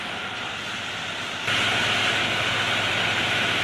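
Fire engine pump running while a hose jet sprays water: a steady rumbling hiss with a faint hum, which gets louder about one and a half seconds in.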